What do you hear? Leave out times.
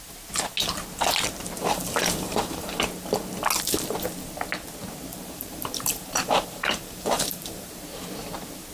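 Close-miked biting and chewing of a slab of raw beef.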